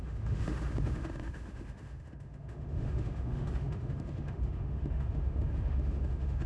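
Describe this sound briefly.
Steady low rumble of a highway coach's diesel engine and tyres, heard from inside the cabin while the coach drives through town traffic.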